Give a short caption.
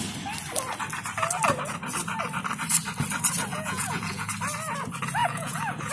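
Newborn puppies squeaking and whimpering.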